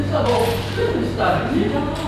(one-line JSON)
{"title": "Südviertel, Essen, Deutschland - essen, huyssenallee, bakery", "date": "2014-06-03 12:40:00", "description": "In einer Bäckerei. Der Klang der Stimmen von Verkäuferinnen und Käufern, Papiertüten und Geld.\nInside a bakery. The sound of the local voices of the shop assistants and the customer, paper bags and money.\nProjekt - Stadtklang//: Hörorte - topographic field recordings and social ambiences", "latitude": "51.44", "longitude": "7.01", "altitude": "108", "timezone": "Europe/Berlin"}